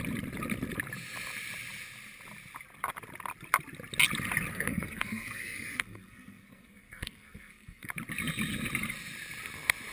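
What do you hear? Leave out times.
Scuba diver breathing through a regulator underwater, heard through a camera housing.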